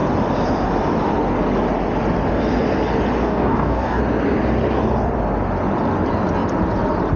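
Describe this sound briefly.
Steady wind noise on the microphone and road rumble while riding a Super73-Z1 electric bike along a road.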